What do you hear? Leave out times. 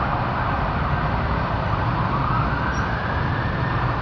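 Steady low rumble of road traffic.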